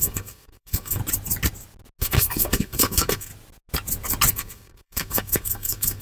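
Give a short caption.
A deck of tarot cards being shuffled by hand.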